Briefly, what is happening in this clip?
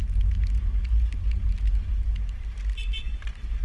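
Wind buffeting the microphone, a steady low rumble, with light crackling ticks from rain.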